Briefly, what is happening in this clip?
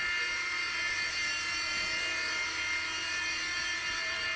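E-flite Blade mSR micro RC helicopter's small electric motors and rotors whining steadily in flight. The whine is made of several high pitches that waver slightly as the throttle shifts.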